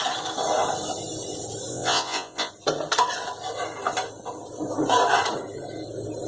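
Slotted steel spoon scraping and clinking against a metal kadai, several separate clinks, as fried besan gatte are scooped out of the oil.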